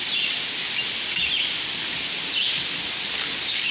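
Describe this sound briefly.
Near-quiet, with a series of faint, scattered clicks and ticks from a tree-stand platform's strap and metal cam buckle being handled and wrapped around a tree trunk.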